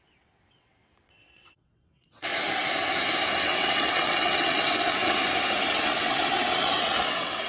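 A large Diwali anar (flower-pot fountain firework) catches about two seconds in and sprays sparks with a loud, steady hissing rush, which begins to die down at the very end.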